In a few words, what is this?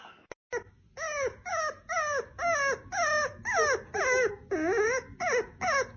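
puppy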